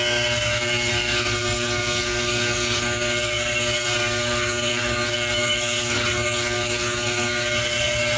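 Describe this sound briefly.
Corded electric hair clipper running with a steady hum as it trims short hair.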